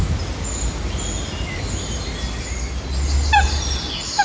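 Eurasian coot calling: two short, sharp notes about a second apart near the end, over small songbirds twittering in the background.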